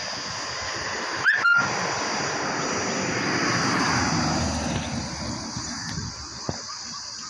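Roadside ambience: a steady high insect drone, a short two-part whistle about one and a half seconds in that rises and then holds its note, and a vehicle passing along the road, loudest around four seconds in.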